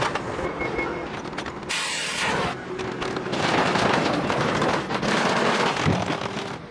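Scrapyard machinery dismantling a truck: a pneumatic impact wrench rattling at first, then a dense, continuous clatter and crash of metal being handled and crushed.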